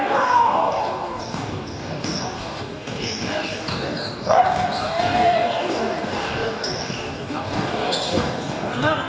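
Live basketball play on a hardwood court: a ball being dribbled among scattered short knocks and squeaks, with players shouting briefly near the start and again about four and a half seconds in.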